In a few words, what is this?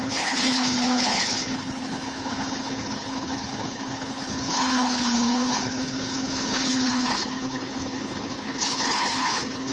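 chaff cutter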